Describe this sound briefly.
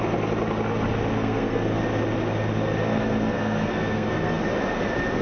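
A helicopter running steadily, with voices over it.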